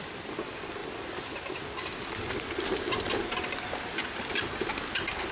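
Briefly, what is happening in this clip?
Permobil F3 power wheelchair driving along a dirt trail.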